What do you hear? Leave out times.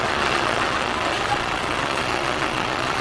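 Diesel engine of an Escorts Hydra 12 mobile crane running steadily.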